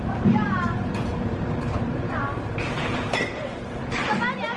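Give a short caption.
Children's voices chattering throughout, with a few sharp cracks of a baseball bat hitting pitched balls.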